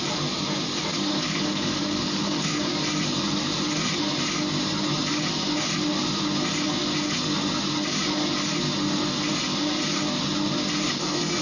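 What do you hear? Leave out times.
Hammer blows on a steel punch driving the wedge out of an old hammer head's eye.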